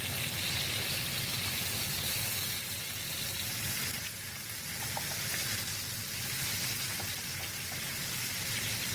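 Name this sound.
frying pork chops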